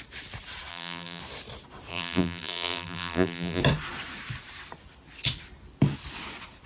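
Hands handling a crocheted toy over a wooden table: soft rustling of yarn being pulled through the stitches, then about six short, sharp clicks and knocks of small objects on the tabletop from about two and a half seconds in.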